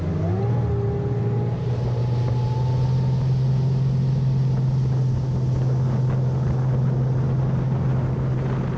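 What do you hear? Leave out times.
Boat's outboard motor throttling up out of the channel.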